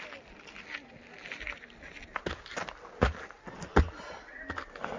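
Three sharp knocks a little under a second apart, over faint voices.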